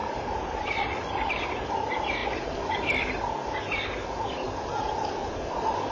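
Short high chirping calls, repeating about twice a second, over a loud, steady rumbling noise.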